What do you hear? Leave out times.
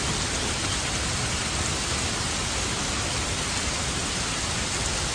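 Steady rain falling.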